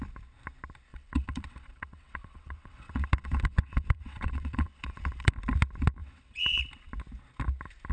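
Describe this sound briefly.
Downhill mountain bike descending a rough dirt trail: continuous rattling and knocking of the bike and the mounted camera over bumps, with a heavy low rumble.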